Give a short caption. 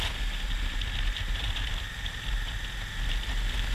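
Honda Africa Twin 1000 DCT's parallel-twin engine running under way, mixed with steady wind rush over the microphone.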